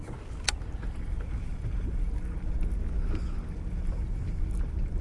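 Steady low rumble of wind buffeting the microphone on a fishing boat, with a single sharp click under a second in.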